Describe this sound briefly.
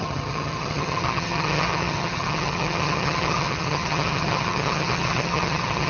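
A small engine running steadily at a constant speed.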